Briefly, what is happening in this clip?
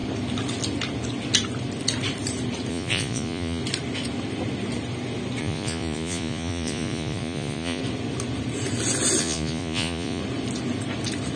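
Close-up eating sounds of a bowl of meatball noodle soup: wet chewing and mouth sounds, with scattered sharp clicks of a ceramic spoon and a fork against the ceramic bowl, over a steady low hum.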